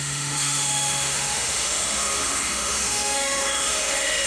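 Table saw with a stacked dado blade spinning. About half a second in, the blade bites into the edge of a board and cuts steadily with a loud whine. This is the second pass, after the board is flipped, that forms the tongue of a tongue-and-groove joint.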